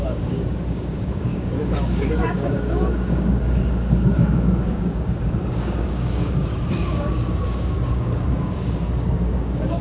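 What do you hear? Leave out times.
Vienna U-Bahn train running underground, heard from inside the carriage: a steady low rumble with wheel and track noise.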